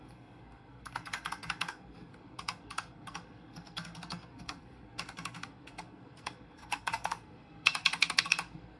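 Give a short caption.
Typing on a Cooler Master CK351 keyboard with optical brown tactile switches: irregular runs of keystroke clicks.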